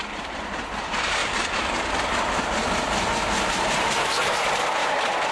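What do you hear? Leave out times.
A steam locomotive's whistle sounds one long steady blast, getting louder.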